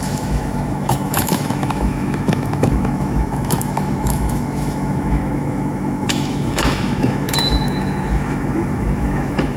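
Signora La Forte stand mixer running with a steady low hum as its dough hook kneads a heavy bread dough toward the elastic windowpane stage. Irregular light clicks and knocks come throughout, with a sharper one about seven seconds in.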